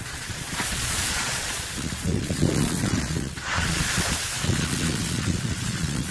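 Wind buffeting the microphone while moving downhill, in gusty low rumbles, over a steady hiss and scrape of sliding on packed snow.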